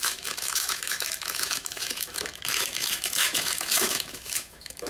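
Foil wrapper of a trading card pack being torn open and crinkled by hand, a dense crackling that is loudest about three to four seconds in and dies away near the end.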